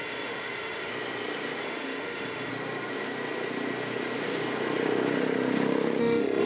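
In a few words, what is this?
diesel locomotive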